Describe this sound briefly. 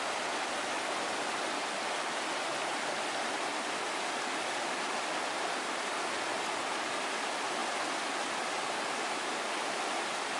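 River rapids rushing over and around boulders: a steady, unbroken rush of white water.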